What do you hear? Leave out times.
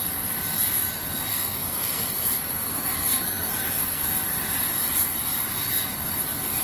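Steady jet turbine noise on an airport ramp.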